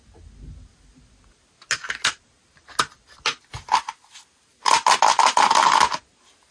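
Hard plastic clicking and rattling from a small toy figure's purple web-shaped plastic case being handled. A few separate sharp clicks come first, then a quick run of clicks about halfway through, and two more near the end.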